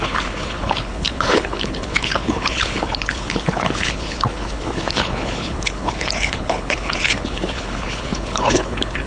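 Close-miked eating sounds of a person biting and chewing sauce-glazed braised meat, with many short, irregular wet clicks and smacks.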